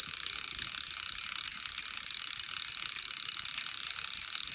This is the sound of me reeling in a Orvis fly fishing reel